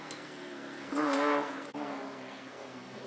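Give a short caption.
Peugeot 309 GTI 16 rally car's engine revving hard, its pitch climbing through each gear and dropping at every shift or lift for a corner.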